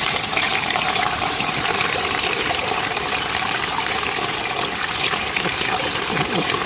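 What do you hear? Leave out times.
Backyard rock fountain's water splashing and trickling steadily into its pond.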